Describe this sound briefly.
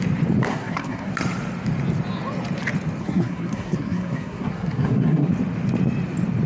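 Pickleball paddles hitting the hard plastic ball in a rally.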